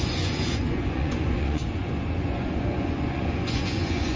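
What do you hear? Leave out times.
2,000-watt fiber laser cutter cutting 3/8-inch steel plate: a loud, steady machine rumble.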